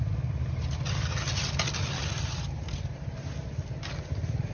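Dry corn stalks and leaves rustling in two bursts, one about a second in and lasting over a second, a shorter one near the end, over a steady low rumble.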